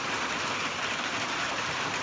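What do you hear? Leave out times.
Hail falling with rain in a thunderstorm, pelting a grass lawn: a steady, dense hiss of countless small impacts that holds unchanged throughout.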